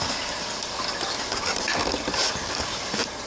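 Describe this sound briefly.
Handling noise: a scattered handful of light, irregular clicks and taps over a faint steady hiss.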